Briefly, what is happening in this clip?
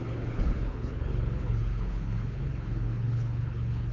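City street traffic.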